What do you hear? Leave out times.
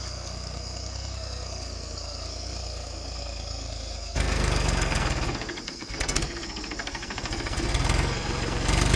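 Mahindra 275 DI tractor's three-cylinder diesel engine running under load as it pulls a tine cultivator through the soil.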